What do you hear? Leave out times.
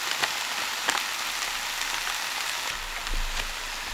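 Sliced cabbage, green onion and squash sizzling steadily in a griddle pan on a portable butane stove.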